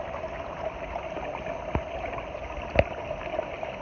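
Seawater trickling and splashing steadily from pipe outlets into abalone tanks, with two short sharp clicks about one and a half and two and a half seconds in.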